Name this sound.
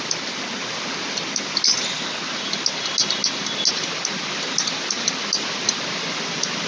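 stylus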